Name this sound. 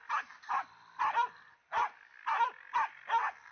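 dog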